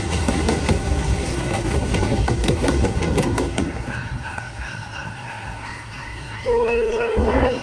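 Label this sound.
train horn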